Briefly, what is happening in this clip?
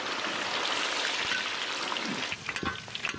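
Mustard oil in a steel wok crackling lightly.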